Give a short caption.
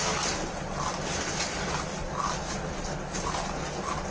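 Several people eating instant noodles straight off plates with their mouths, with irregular slurping, sucking and smacking noises and a few short muffled vocal noises.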